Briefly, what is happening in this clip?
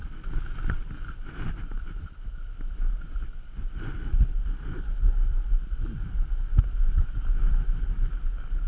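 Wind rushing over a GoPro's microphone as a skier glides downhill, with skis hissing on the snow.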